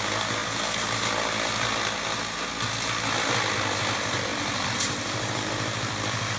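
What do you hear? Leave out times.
Chaff cutter (forage chopper) running while dry stalks are fed into it: a steady machine drone under a dense rushing noise of stalks being chopped and blown out of the discharge pipe.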